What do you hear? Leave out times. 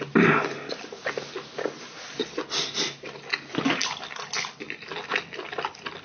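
A person eating spicy ramyeon noodles: wet chewing, slurping and small mouth clicks follow close on one another.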